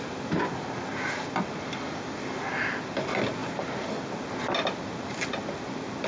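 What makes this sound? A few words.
spatula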